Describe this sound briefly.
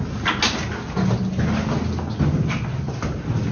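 Footsteps and scuffing of a person walking up a steep, rock-and-rubble floored mine passage.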